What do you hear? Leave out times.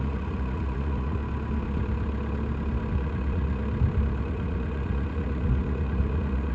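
JCB 212S backhoe loader's Perkins diesel engine running steadily at low speed.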